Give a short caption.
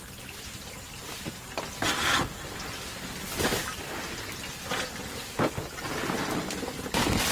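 Chopped green leaves tipped from a woven bamboo tray into a large metal pot and pressed down by hand: scattered rustles and knocks.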